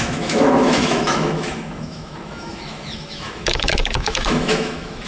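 A thin sheet-metal ghee tin bumping and clanking against a steel window grill as it is hung up, with short ringing knocks. Around three and a half seconds in there is a quick rattle of about eight sharp metal clicks.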